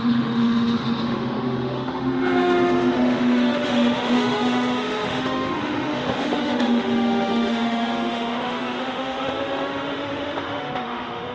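Several GT3 race car engines running at speed together, with one car coming in close and loud about two and a half seconds in. The engine notes rise and fall in pitch and grow fainter toward the end as the cars move away.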